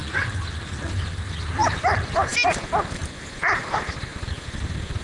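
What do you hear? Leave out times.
Short animal calls.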